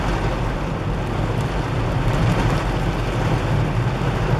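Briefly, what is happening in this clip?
Heavy rain pelting a car's windscreen and roof, heard inside the cabin, over a steady low rumble from the car on the move.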